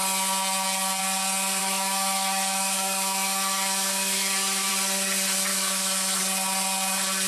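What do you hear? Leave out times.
Random orbital sander running steadily, its pad sanding across the cast-iron table of a Bridgeport milling machine to knock down the high spots. A constant low hum with a stack of overtones, unbroken throughout.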